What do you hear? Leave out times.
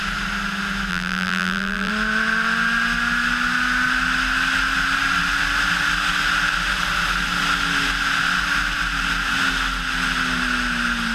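Honda CBR600RR inline-four engine running under way, its pitch rising and falling gently with the throttle, over a steady rush of wind.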